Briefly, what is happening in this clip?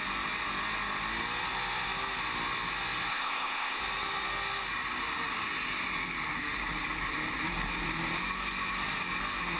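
Dirt late model race car's V8 engine heard from inside the cockpit at racing speed. Its pitch rises and falls again and again as the car goes down the straights and around the turns.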